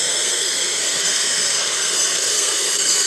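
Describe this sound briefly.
Aircraft turbine running steadily on the ramp: an even rushing hiss with a faint high whine.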